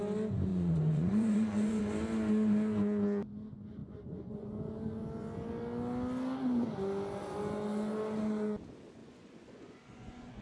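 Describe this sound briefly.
Peugeot 106 rally car's four-cylinder engine revving hard through a cone slalom, its pitch rising and dropping again and again as the driver lifts, brakes and accelerates between the cones. The sound jumps abruptly in loudness a few times as the recording cuts between shots.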